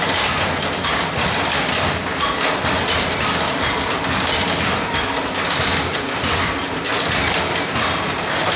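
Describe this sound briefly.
Traditional belt-driven pulverizer mill running and grinding turmeric to powder: a loud steady machine noise with a constant irregular clatter from the belts and grinding works.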